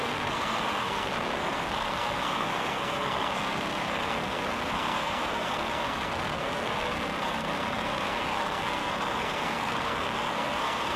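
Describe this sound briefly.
Briggs & Stratton LO206 single-cylinder four-stroke kart engine running at race pace, close to the microphone and near the top of the recording's loudness. Its pitch rises and falls as it accelerates and slows.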